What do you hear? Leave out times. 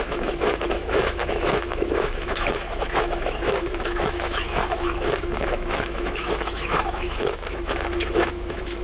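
Close-up bites and chewing of packed, snow-like shaved ice: a dense run of crisp crunches, one after another.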